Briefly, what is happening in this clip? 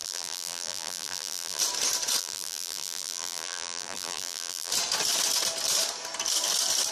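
Rock'em Sock'em Robots fighting: a rapid, continuous clatter of hard plastic as the robots' arms jab and strike each other's bodies.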